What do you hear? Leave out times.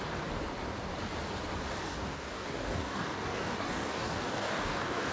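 Small sea waves breaking and washing over the boulders of a rock breakwater: a steady rush of surf that swells and eases, with some wind on the microphone.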